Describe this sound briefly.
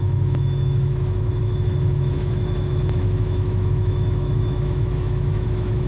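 EMD SD40-2 diesel-electric locomotive running steadily, heard from its cab: the 16-cylinder two-stroke engine's heavy low rumble, with a thin steady whine over it as the locomotive rolls along the track.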